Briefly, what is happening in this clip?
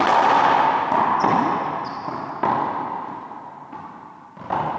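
Racquetball serve and rally.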